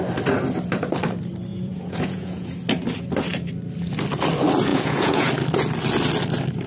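A plastic bag of small metal hand tools being handled: the plastic crinkles and the metal pieces inside clink, with scattered small knocks and a busier stretch of rustling about two-thirds of the way through.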